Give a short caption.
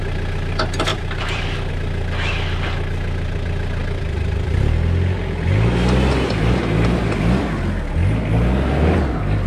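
Off-road pickup truck's engine idling.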